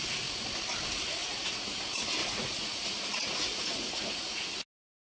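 Samosas deep-frying in hot oil: a steady sizzle with a few sharp clicks, then the sound cuts off suddenly near the end.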